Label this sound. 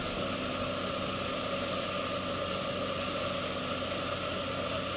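boat engine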